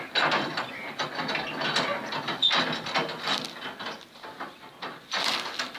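Irregular metallic rattling and clanking from a loaded livestock pickup's steel cage and rear gate, with one sharper knock a little under three seconds in.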